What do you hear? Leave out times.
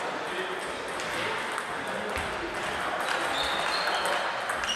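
Table tennis balls clicking off bats and tables in repeated rallies, with the short ringing ticks of balls bouncing on the table tops, coming from many tables at once in a large hall, over a murmur of players' voices.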